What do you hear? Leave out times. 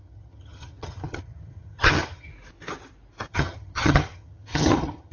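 Watch packaging being handled and opened.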